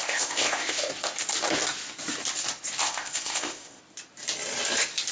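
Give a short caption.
Handling noise of plastic comic bags and cardboard: irregular crinkling and rustling with many light clicks and taps, as a fresh bag is fished out of a cardboard box.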